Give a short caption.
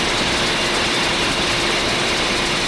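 MAN B&W L35MC Mk6 two-stroke low-speed marine diesel engine running steadily, heard close up: a dense, even mechanical din with a faint steady hum in it.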